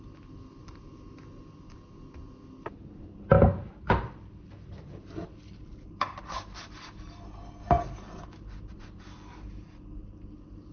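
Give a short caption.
Spatula and nonstick frying pan clattering in the kitchen.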